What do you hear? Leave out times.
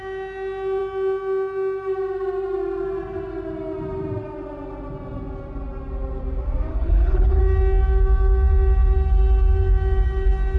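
Air-raid siren winding up to a steady wail and winding back down, three rises and two falls over the stretch.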